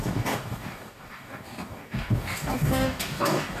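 Small dogs scuffling in play on a couch, panting, with scattered soft thumps and rustles as they move.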